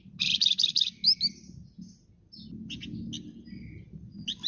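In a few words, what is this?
songbird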